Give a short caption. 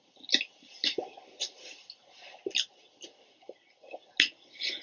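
Close-miked chewing of a mouthful of food.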